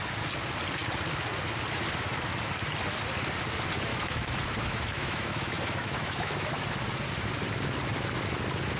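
Shallow floodwater running and rippling over muddy ground, a steady rush with a few brief sharp ticks.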